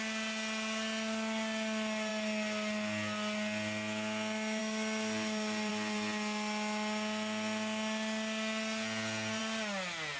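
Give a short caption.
A few clicks.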